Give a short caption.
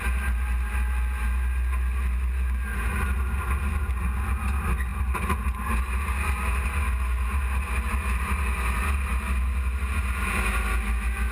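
Dirt-track hobby race truck's engine running loud and steady, heard from inside the cab, with its pitch rising and falling a little as the truck laps the oval.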